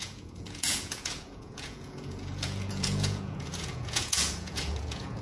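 Plastic Rubik's cube being twisted by hand: an irregular run of clicks and rattles as its layers turn, the sharpest about a second in and again a little after four seconds.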